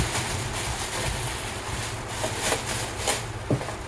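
Thin plastic wrapping bag rustling and crinkling as a blender's motor base is pulled out of it, with a few sharper crinkles in the second half, over a steady low hum.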